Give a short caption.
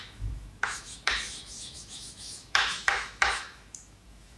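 Chalk writing on a chalkboard: a series of short, irregular scratchy strokes as letters are written.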